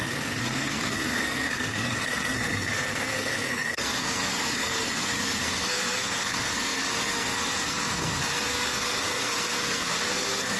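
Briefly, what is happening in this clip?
Homemade mini lathe driven by a juicer's electric motor, running steadily with a high whine.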